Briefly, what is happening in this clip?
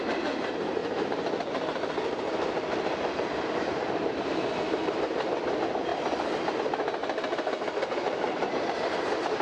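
A string of tri-level auto rack freight cars rolling past close by, with steel wheels clicking over the rails in a steady, unbroken rumble.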